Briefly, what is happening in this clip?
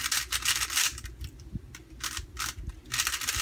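GAN Air 3x3 speedcube being turned by hand: its plastic layers clicking and clacking in quick bursts, with short pauses between runs of turns.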